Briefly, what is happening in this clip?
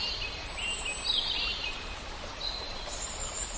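Eurasian siskins calling: short high chirps and quick twittering phrases in scattered bursts, many sliding downward in pitch, over a steady background hiss.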